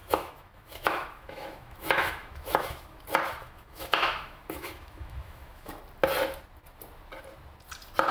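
A kitchen knife dicing peeled tomatoes into cubes on a wooden cutting board: about a dozen short, unevenly spaced chops, roughly one a second or a little faster.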